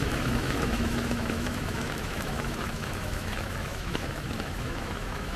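Heavy typhoon rain falling steadily: a dense hiss of rain with many separate drops ticking close by.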